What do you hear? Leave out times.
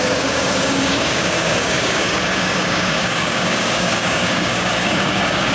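Kobelco hydraulic excavator's diesel engine running steadily while it loads river sand and gravel into a dump truck.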